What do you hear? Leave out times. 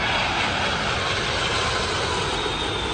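Four-engined Boeing 747-400 airliner on low final approach, gear down, passing close by.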